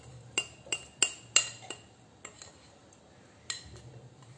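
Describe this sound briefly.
A metal spoon clinking and scraping against a glass bowl and a steel cake ring as a crushed cookie-and-butter crumb mixture is spooned out and pressed down.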